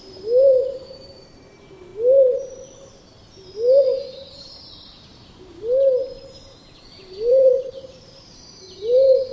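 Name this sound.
dove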